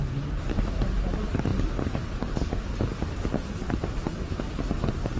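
Rain falling on an umbrella overhead: a dense, irregular patter of drops tapping on the fabric over a steady hiss of rain.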